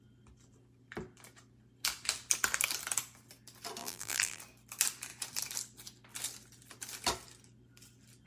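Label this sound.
plastic wrap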